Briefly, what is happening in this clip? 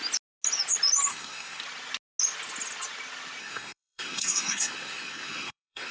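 Wild birds chirping and twittering in short, high, quick bursts over a faint steady hiss, sped up and chopped into short pieces with brief silent gaps.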